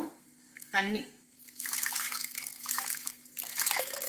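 Water poured and splashing into a clay pot of tamarind water and mashed tomatoes, starting about two seconds in, while a hand squeezes the mixture.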